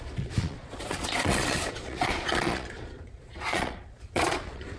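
SKYRC corner-weight scale pads and their wires being handled and laid down: several light knocks and clatters with rubbing in between, the loudest about one and a half seconds in.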